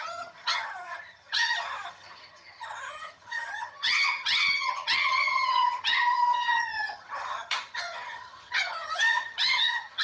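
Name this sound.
puppy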